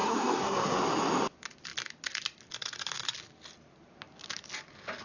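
Kitchen blowtorch blowing steadily as it caramelizes the sugar on top of a pudding, cutting off abruptly about a second in. Then a wooden spoon cracks through the brittle caramel crust in a run of crisp crackles.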